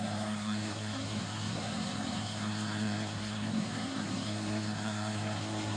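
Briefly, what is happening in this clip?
John Deere 4440's turbocharged six-cylinder diesel working hard at steady revs, pulling the weight sled slowly down a tractor-pull track.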